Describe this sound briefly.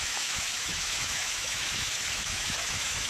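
Steady rush of running water, a hiss-like wash with irregular low thuds underneath.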